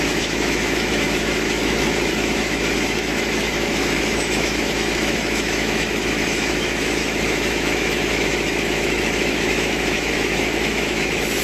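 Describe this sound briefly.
Tractor engine running steadily, driving a mobile band sawmill, with the band saw cutting through a thick log.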